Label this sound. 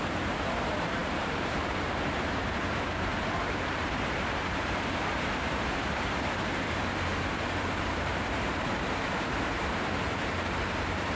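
ocean waves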